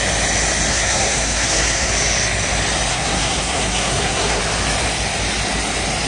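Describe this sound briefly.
Garden hose spraying water into a dirt-clogged air-conditioning condenser coil, a steady hiss and splatter of water on the metal fins and louvered panel. The running condenser unit adds a steady mechanical drone underneath.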